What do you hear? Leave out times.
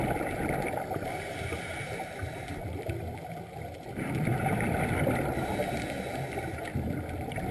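Scuba diver breathing through a regulator underwater, heard from the diver's camera.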